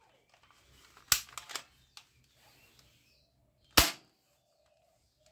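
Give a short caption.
Sharp plastic clicks and clacks at irregular intervals as a plastic toy rifle is handled: its magazine pushed in and parts on the receiver snapped back and forth.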